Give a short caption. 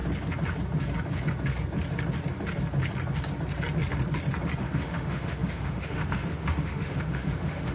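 Kenmore 80 Series top-loading washing machine agitating during the wash phase of its Heavy Duty cycle. Its motor and agitator drive make a steady low hum, with many small rapid clicks over it.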